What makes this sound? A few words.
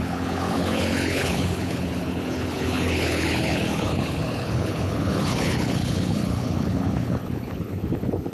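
engine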